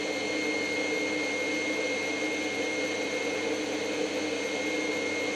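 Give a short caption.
Stand mixer motor running steadily with a constant whine, its whisk beating egg yolks for hollandaise as very hot browned butter is ladled in.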